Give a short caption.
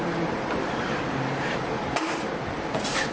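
Steel taping knife scraping joint compound from a mud pan and spreading it along a drywall corner bead.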